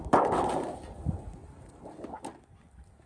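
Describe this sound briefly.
Hand slitter rolling along the rail of a portable sheet-metal brake, slicing a white trim-coil sheet.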